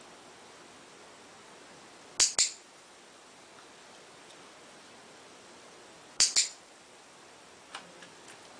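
Dog-training clicker clicked twice, about four seconds apart, each a sharp double click as it is pressed and released. Each click marks the dog holding its down through a distraction, and a treat follows.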